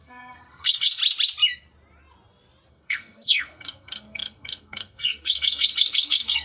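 Caged myna singing: loud bursts of rapid, harsh repeated notes about a second long, with a falling whistle and a run of separate clipped notes between the bursts.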